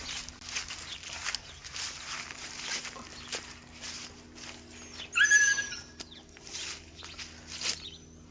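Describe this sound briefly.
Scattered footsteps and rustling in dry leaves as a haltered cow is led and shuffles about.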